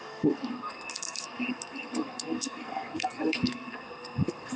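Scattered light clicks, taps and rustles of hands working Kapton tape, wires and a zip tie on a 3D printer's heated bed, with one sharper click about three seconds in.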